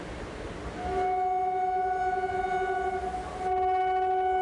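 Electric train horn: a long steady blast starts about a second in, breaks off briefly and sounds again, over the running noise of a moving train.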